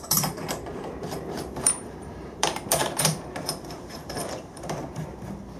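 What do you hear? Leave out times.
Steel ER32 collet block, collet nut and vise parts clicking and clinking as they are handled and fitted in a milling-machine vise. The clicks come in short clusters.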